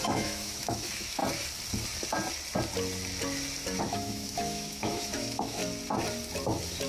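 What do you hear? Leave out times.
Wooden spoon stirring diced potatoes and onion in a nonstick frying pan: frequent irregular scrapes and knocks of the spoon and food against the pan over a steady sizzle of the potatoes frying gently over low heat.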